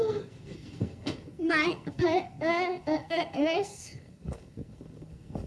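A young girl's high-pitched voice babbling without clear words, in a quick run of short sounds that rise and fall between about one and a half and three and a half seconds in.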